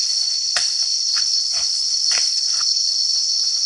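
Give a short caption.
Steady high-pitched drone of an insect chorus in the forest, with scattered sharp clicks and snaps from movement in the undergrowth.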